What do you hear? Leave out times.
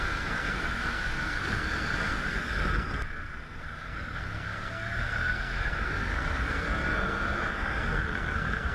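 Motorcycle running on the move, engine and road noise steady, with a high steady whine throughout.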